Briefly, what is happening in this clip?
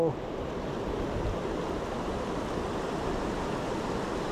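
Rushing river water, a steady even noise.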